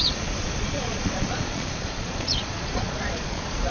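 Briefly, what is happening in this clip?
A vehicle engine running steadily in a parking lot.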